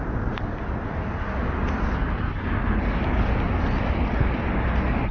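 Steady low rumble of city street traffic, growing slightly louder toward the end.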